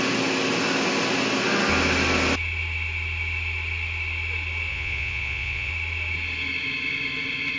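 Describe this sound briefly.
CNC vertical milling machine cutting titanium knife scales with an end mill under flood coolant, heard as steady machine-shop running noise.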